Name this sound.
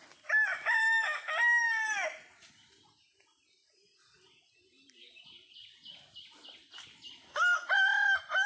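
rooster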